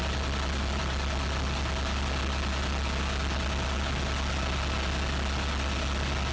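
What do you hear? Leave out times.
Eurocopter AS350 helicopter's single turboshaft engine and rotor.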